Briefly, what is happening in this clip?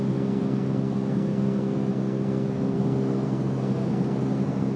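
Light aircraft's engine and propeller running steadily, heard from inside the cabin, with an even, unchanging drone.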